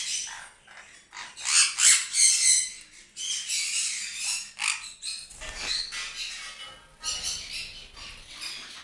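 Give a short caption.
Sun conures squawking: harsh, shrill screeches in repeated bouts, with short lulls now and then.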